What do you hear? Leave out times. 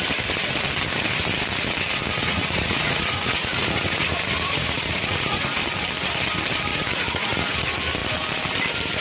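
Firecrackers bursting in a rapid, unbroken stream of bangs, like a long string of crackers going off.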